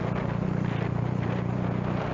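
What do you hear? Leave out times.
Small motorcycle engine running steadily while being ridden, with heavy wind noise on the microphone.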